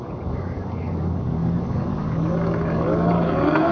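Sur-Ron X electric dirt bike pulling away, its electric motor whine climbing steadily in pitch from about halfway through as the bike speeds up, over a low rumble of road and wind noise.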